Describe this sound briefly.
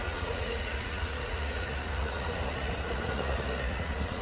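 Amtrak Empire Builder passenger train passing close by.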